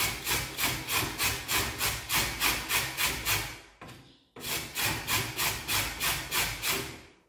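Soft avocado seed being grated on a stainless steel box grater: quick, even rasping strokes, about four to five a second, with a short break about three and a half seconds in, stopping near the end.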